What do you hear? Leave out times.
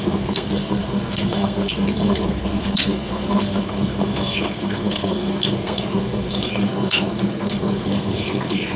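Close-miked eating by hand: wet smacking and clicking of the mouth while chewing rice and curry.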